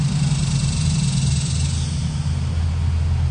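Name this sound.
engine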